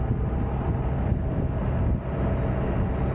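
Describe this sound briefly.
Tractor engine running steadily under load while it pulls a field implement across tilled ground.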